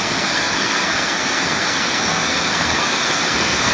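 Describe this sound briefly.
Steady wind noise on the microphone, an even rushing hiss with no distinct events.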